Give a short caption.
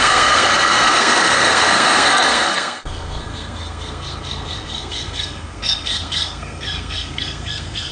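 Electric heat gun switched on.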